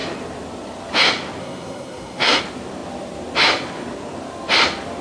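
Five short, forced exhalations through the nose, evenly spaced at roughly one a second. Each is a single kapalbhati pump, done gently and without forcing, as in the correct technique.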